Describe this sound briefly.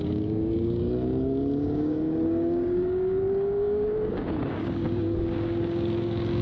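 Honda CBR650R inline-four engine pulling up through the gears, its pitch climbing in steps between shifts.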